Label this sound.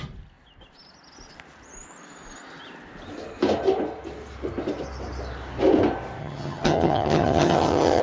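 scrap metal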